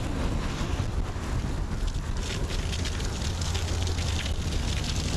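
Wind buffeting the microphone of a bicycle riding into a strong wind, a steady low rumble, over the fine hiss and crackle of tyres rolling on packed snow.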